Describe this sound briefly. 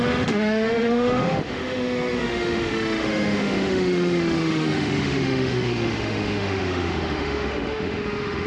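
BMW S1000RR inline-four sportbike with a full Akrapovič exhaust, heard from on board, being ridden hard.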